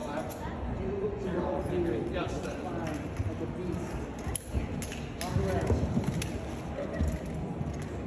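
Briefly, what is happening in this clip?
Indistinct voices talking throughout, with scattered sharp clicks and knocks.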